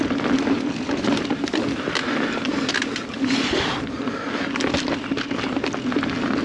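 Kona Process X mountain bike ridden fast downhill: a steady rumble of tyres rolling over dirt, broken by frequent sharp knocks and rattles from the bike as it hits rocks and roots.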